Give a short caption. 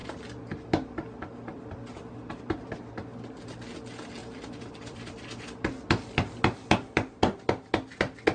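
Hands patting and pressing corn masa dough flat through a plastic sheet on a countertop.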